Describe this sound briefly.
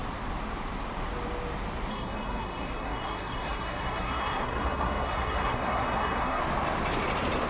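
Road traffic on a city avenue: cars and buses passing in a steady stream of engine and tyre noise that swells and eases.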